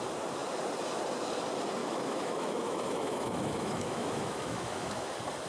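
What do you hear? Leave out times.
Water rushing and splashing along the hull of a sailboat under way, mixed with wind.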